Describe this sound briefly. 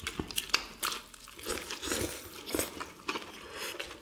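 Close-miked eating of crispy fried chicken and battered fried squid: crunching of the fried batter, wet chewing and lip smacks, and chicken being torn apart by hand.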